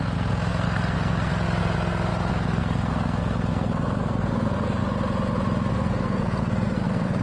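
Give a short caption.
Single-cylinder Yanmar diesel engine of a hand tractor running steadily under load as it tills through a muddy rice paddy.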